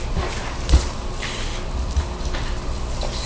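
Boning knife cutting raw pork shoulder away from the bone on a cutting board: faint soft slicing and handling noises with a few light knocks, one a little louder about half a second in.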